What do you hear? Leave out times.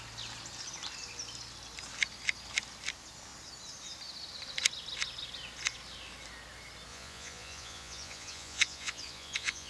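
Small birds chirping and twittering over a low, steady hum.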